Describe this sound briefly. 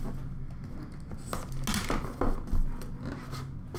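Trading cards and their packaging being handled by hand: tearing and crinkling of wrapping.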